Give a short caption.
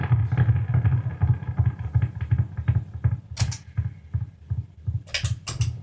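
Electric guitar played through effects pedals and an amplifier.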